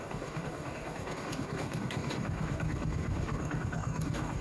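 Motorcycle engine running at low speed with an even low pulsing that grows louder about one and a half seconds in.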